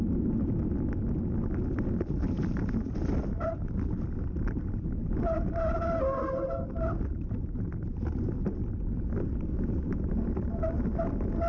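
Mountain bike descending a rough trail: heavy wind rumble on the microphone and a constant rattle of small knocks from the bike. Twice there is a brief steady squeal, about five seconds in and again near the end, typical of disc brakes being applied.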